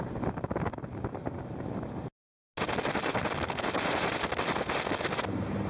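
Motorboat running fast, about 27 knots, with heavy wind buffeting on the microphone and rushing water noise. The sound cuts out briefly about two seconds in. Near the end the wind noise drops away, leaving a steady low engine hum.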